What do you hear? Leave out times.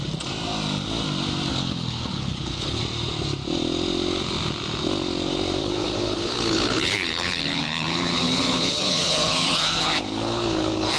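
Dirt bike engine heard from the rider's helmet, revving up and easing off again and again through gear changes while riding a motocross track.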